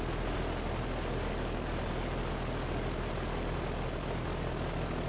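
Iced-up 2013 Trane XB13 three-ton, three-phase heat pump running in heat mode: a steady rush of air from the outdoor fan over a low electrical hum. The unit is frozen over, which the owner takes for a bad defrost board or sensor.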